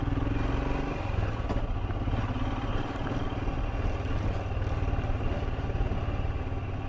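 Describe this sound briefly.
Royal Enfield Himalayan's single-cylinder engine running steadily as the motorcycle is ridden, a fast low thudding beat.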